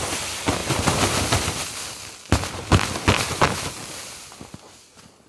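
Footsteps crunching and shuffling in deep fresh snow. About two and a half seconds in come four sharp crunches in quick succession, then the steps fade.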